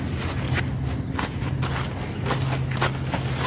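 Horse's hooves walking through deep dry leaf litter: an uneven crunching and rustling of leaves at each step, about two to three steps a second.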